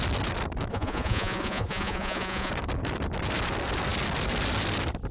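Strong wind buffeting the microphone: a loud, continuous rushing noise with a brief dip in level about five seconds in.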